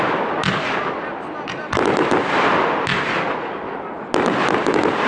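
Aerial fireworks shells bursting in a professional display. A single sharp bang comes under half a second in, then quick volleys of bangs about one and a half seconds in and again near the end, with a dense hiss fading away between them.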